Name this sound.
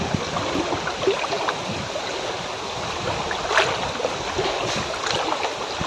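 water splashing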